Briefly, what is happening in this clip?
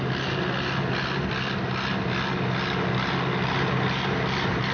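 Farmall M tractor's engine running steadily under load as it pulls a weight-transfer sled at slow speed.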